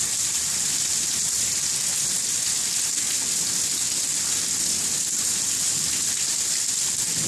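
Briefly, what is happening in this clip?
Thunderstorm: steady rain hissing.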